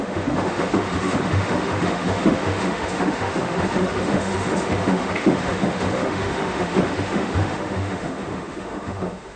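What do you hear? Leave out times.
Beko WMY 71483 LMB2 front-loading washing machine with a ProSmart Inverter motor, turning its drum to tumble a wet load: a steady motor hum under the noise of water and wet laundry churning.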